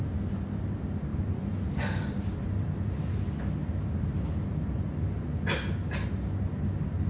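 Rodalies commuter train running along the track with a steady low rumble. A short click comes about two seconds in, and two more come close together later.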